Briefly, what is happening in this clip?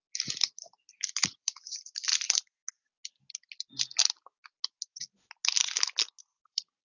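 Irregular clicks and short crackling, rustling noises picked up by an open microphone on a video call, scattered unevenly with no steady rhythm.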